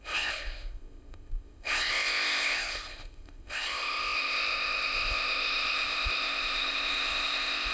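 Power drill boring into a large stone to make holes for splitting wedges. Two short runs, its motor whine rising and falling in pitch, then from about halfway it runs steadily.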